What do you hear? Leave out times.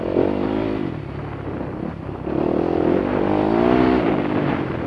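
Off-road dirt bikes revving through their gears, the engine note climbing and falling again and again as several bikes pass in turn.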